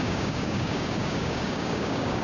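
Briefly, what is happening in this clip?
Small waves breaking and washing up a sandy beach: a continuous surf hiss that swells and eases.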